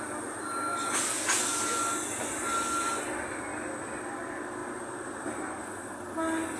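Door warning beeps of a Toshiba electric train car, short even beeps at one pitch, about one a second for roughly four seconds, over the train's steady rumble. A loud burst of air hiss comes about a second in as the doors close, and a clunk with a short hiss near the end.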